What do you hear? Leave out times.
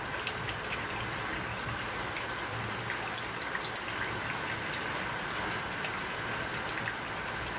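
A steady rushing, hissing noise with faint scattered ticks, unchanging in level throughout.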